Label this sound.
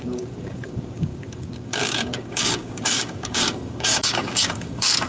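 ratchet wrench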